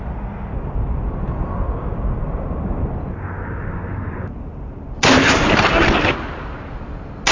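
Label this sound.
gunshot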